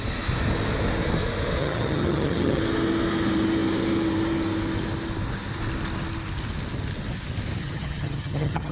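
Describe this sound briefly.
Case IH Maxxum tractor's diesel engine under load, pulling a 56-disc Super Tatú disc harrow past close by while the discs cut and throw soil.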